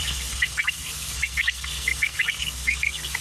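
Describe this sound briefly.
Common quail calling, many short sharp notes in quick clusters, several birds overlapping, over a steady low hum.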